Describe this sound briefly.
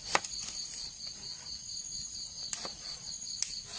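Crickets chirping in a steady, fast, high trill.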